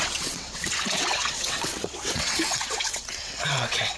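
Shallow river water splashing and sloshing in short irregular strokes as a large hooked carp thrashes in the shallows and is grabbed by hand.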